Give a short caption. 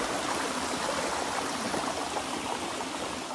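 Mountain stream cascading over rocks into pools: a steady rush of falling water.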